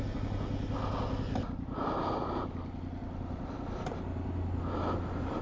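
Steady low mechanical hum, with a few light clicks as a motorcycle's locking fuel filler cap is pushed shut and its key turned.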